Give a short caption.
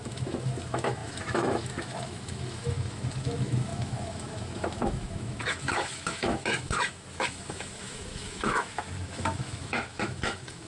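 Steel spatula scraping and knocking against a kadai as potato pieces are stirred into fried onions, in bursts of quick strokes with pauses between them, over a steady soft sizzle of frying.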